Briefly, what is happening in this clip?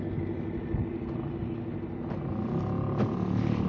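A small motorboat's engine running steadily under way, with water rushing along the hull.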